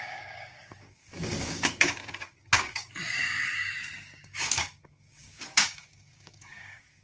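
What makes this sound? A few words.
electric motor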